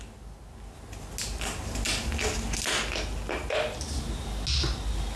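A run of sharp clicks and light taps, close to the microphone, as a freshly opened glass bottle of lemonade and its cap are handled; the loudest tap comes a little before the end.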